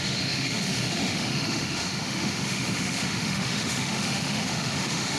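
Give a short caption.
Bangladesh Railway intercity passenger coaches rolling past on the rails, a steady rumble of wheels on track with light clicking from the wheels over the rail joints.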